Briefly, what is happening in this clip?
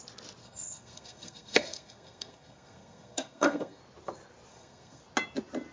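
Knife cutting a lime on a wooden surface.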